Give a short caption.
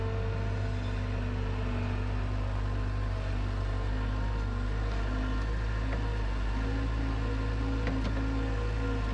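Engines running steadily while a skid steer loads manure into a spreader.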